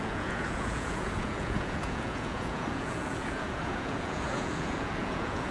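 Wind rumbling on the microphone, with the steady noise of an open city street behind it.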